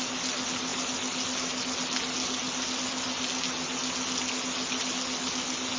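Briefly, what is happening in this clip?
Recorded rain, an even and steady hiss of falling rain. Underneath it a constant low tone is held without change, the binaural-beat tone of the track.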